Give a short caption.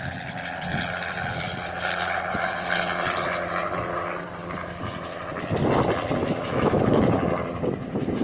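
A light helicopter with a two-blade main rotor flies low and steady overhead, an engine hum under the rotor noise.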